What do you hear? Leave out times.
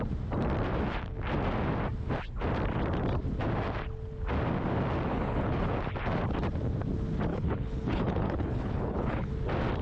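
Wind buffeting a helmet-mounted camera's microphone as a mountain bike descends at speed, over steady tyre rumble.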